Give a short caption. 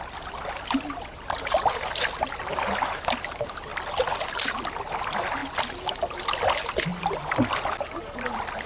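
A double-bladed paddle dipping into the lake from a canoe: small irregular splashes as the blades catch the water, and drips trickling off the raised blade.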